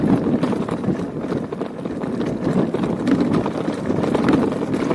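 Mountain bike clattering over a rough cobblestone track: a fast, irregular run of knocks and rattles from the tyres and frame on the stones.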